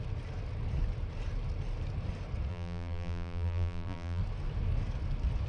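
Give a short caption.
Wind buffeting the microphone of a camera on a moving bicycle, a steady low rushing, with tyre noise on the pavement underneath.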